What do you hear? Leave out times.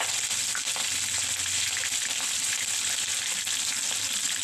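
Green chillies and cumin seeds frying in hot oil in a wok.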